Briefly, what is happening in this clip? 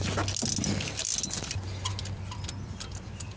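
Socket wrench and metal hand tools clicking and rattling against engine parts while spark plugs are worked on.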